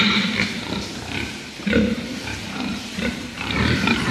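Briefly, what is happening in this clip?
A group of domestic pigs grunting, many short calls overlapping irregularly throughout.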